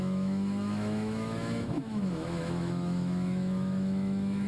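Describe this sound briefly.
Toyota Yaris Cup race car's four-cylinder engine heard from inside the cabin, running hard at high revs on track.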